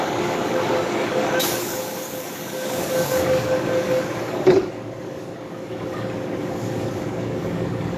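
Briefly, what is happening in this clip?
MTR M-Train doors closing and the train pulling away. A series of short warning beeps and a high hiss come first.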